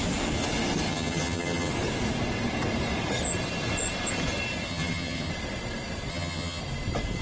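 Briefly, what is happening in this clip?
A VR Class Sr2 electric locomotive and double-deck InterCity2 coaches roll past close by as the train slows into the station. The wheels clatter over the rails and the brakes and wheels give high-pitched squeals.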